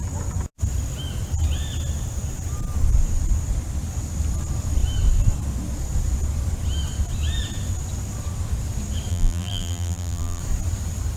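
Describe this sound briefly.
Dusk outdoor ambience: a steady high insect drone.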